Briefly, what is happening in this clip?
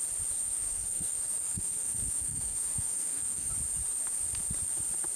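Steady high-pitched drone of insects.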